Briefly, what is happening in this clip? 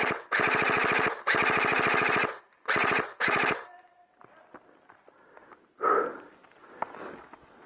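Airsoft rifle firing on full auto in five rapid bursts.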